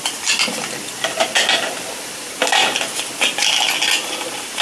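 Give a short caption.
Model railway coaches running on track: irregular light metallic clicks and clacks from wheels and couplings, often in small clusters.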